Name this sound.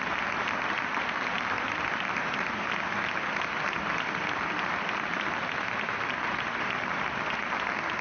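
audience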